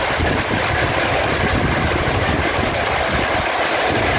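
Heavy rain pouring steadily in strong wind, with gusts buffeting the microphone in an uneven low rumble.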